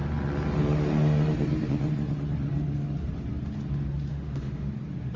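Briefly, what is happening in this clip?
Engines of 1950s classic sports cars, among them an Alfa Romeo 1900 CSZ Zagato and a Jaguar roadster, running and being revved as they drive slowly past one after another on a wet road.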